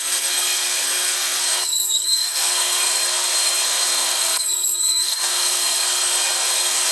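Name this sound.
table saw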